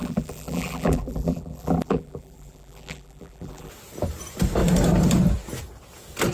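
Handling noise as things are moved around: a few sharp knocks and clicks, then a longer sliding, rubbing sound about four and a half seconds in.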